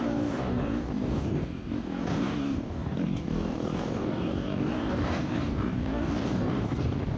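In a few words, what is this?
dirt bike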